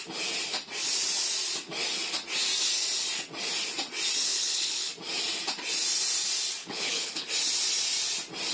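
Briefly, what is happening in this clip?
Manual air pump inflating an inflatable tiger pool toy.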